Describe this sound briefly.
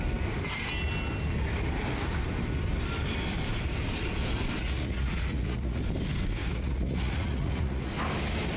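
Freight train of boxcars and enclosed autorack cars rolling past at close range: a loud, steady rumble of steel wheels on the rails, with rapid short knocks throughout.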